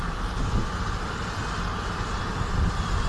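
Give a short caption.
Diesel tractor engine running steadily under plowing load, a continuous low rumble with a steady hum over it.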